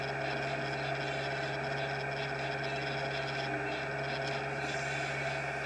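Siloking self-propelled feed mixer wagon running with a steady, even drone, heard from inside its cab.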